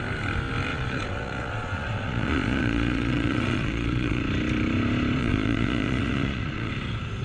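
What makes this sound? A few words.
dirt bike engine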